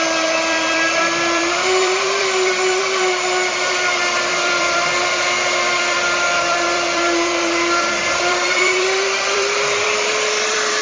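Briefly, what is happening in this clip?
Handheld electric trim router running continuously with a high motor whine.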